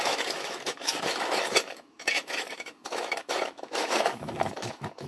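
A hand rummaging through a cardboard box of loose plastic model-kit parts and sprue pieces, the pieces clattering and clicking against each other in a rapid, continuous rattle.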